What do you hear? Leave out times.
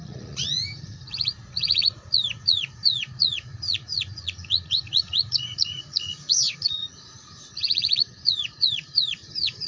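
A yellow domestic canary sings in the ngeriwik style: long runs of sharp, quickly falling notes and fast rattling trills, broken by a few short pauses.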